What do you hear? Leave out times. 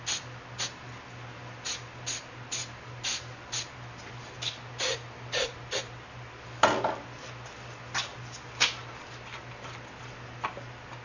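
Aerosol hairspray can giving a dozen or so short spurts onto a motorcycle handlebar and into a rubber grip, used as a grip adhesive.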